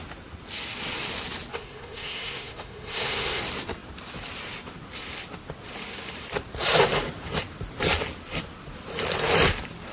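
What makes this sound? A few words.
slime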